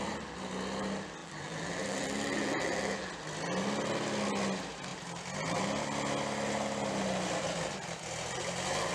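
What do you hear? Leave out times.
Volkswagen Beetle's air-cooled flat-four engine running after sitting unused for a while.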